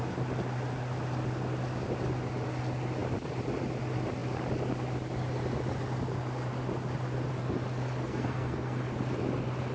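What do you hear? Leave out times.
A small boat's engine running steadily at cruising speed, a constant low drone under the hiss of wind on the microphone and water rushing past the hull.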